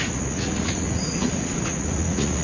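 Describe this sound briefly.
Steady high-pitched insect chorus with faint, irregular taps and clicks.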